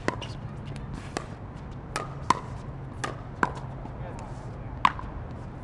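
Pickleball paddles striking a plastic pickleball in a quick rally: about seven sharp hits at uneven intervals, each with a brief ring, the loudest about five seconds in.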